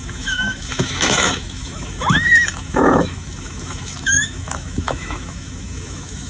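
Kittens mewing faintly: a few short, high chirping mews and one longer mew that rises and falls about two seconds in, with soft rustling between them.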